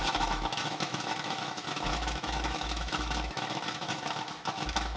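Popcorn kernels popping in quick, dense succession in the 12 oz kettle of a Great Northern commercial-style popcorn machine, over the steady hum of the kettle's stirring motor. The batch is at full popping.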